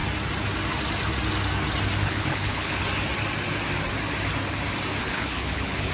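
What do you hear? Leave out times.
Steady splashing of water pouring from a weir inlet into a koi holding tank, over a low steady hum.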